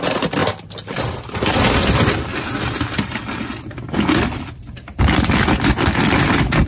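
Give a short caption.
Frozen fried rice sizzling in a non-stick frying pan, stirred and scraped with a spatula.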